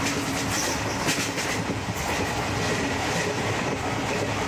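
Passenger train running along the line, heard from inside the carriage: a steady rumble of wheels on the rails, with a few clacks about a second in.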